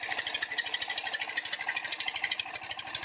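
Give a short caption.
Fishing boat's engine running steadily with a rapid clatter while the boat is under way.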